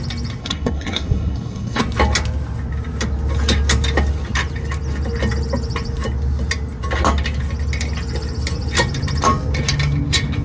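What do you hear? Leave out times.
Scattered clinks, taps and knocks of metal brake parts and tools being handled as a brake caliper is fitted into place on its bracket.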